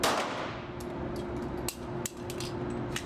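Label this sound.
gunshot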